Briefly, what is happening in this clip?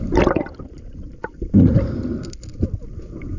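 Underwater water noise: gurgling and surging of water against the camera, coming in several surges.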